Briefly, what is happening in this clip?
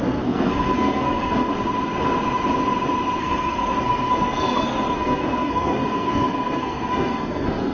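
New York City Subway 7 train rolling past along an underground station platform and pulling away, its wheels rumbling on the rails with a steady tone held above the rumble.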